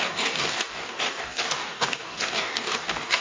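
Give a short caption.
Rapid, irregular clicking and tapping that starts suddenly, in quick clusters of sharp strokes.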